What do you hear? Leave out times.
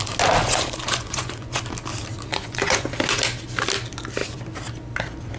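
Plastic packaging bags crinkling and rustling as they are handled, in irregular crackles.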